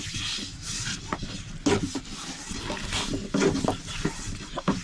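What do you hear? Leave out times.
Long thin wooden rolling pin rolling and knocking on a wooden board as flatbread dough is rolled out thin, giving irregular clicks and knocks throughout.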